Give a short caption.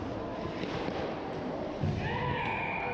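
Ice hockey play in a rink: a steady wash of noise from the ice with scattered sharp clacks and thumps of sticks, puck and boards.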